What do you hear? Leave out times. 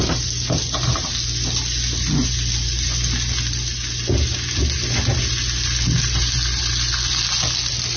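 Thin slices of pepperoni and salami frying in a hot non-stick pan. A few knocks come as slices are laid in.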